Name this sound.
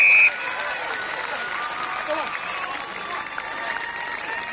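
whistle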